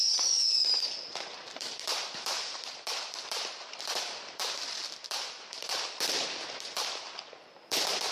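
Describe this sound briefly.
Fireworks going off.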